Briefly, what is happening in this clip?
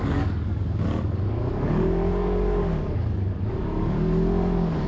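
Polaris RZR 1000 side-by-side's parallel-twin engine, heard from the driver's seat while driving, the revs rising and falling again and again as the throttle is opened and closed. A few short knocks come in among the engine sound.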